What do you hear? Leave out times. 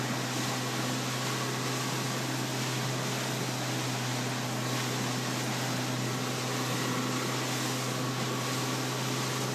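Motorboat engine running steadily under way, a constant low hum, with wind buffeting the microphone and water rushing past the hull.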